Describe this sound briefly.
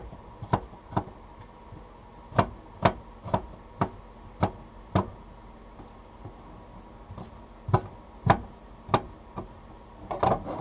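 Kitchen knife chopping an onion on a cutting board.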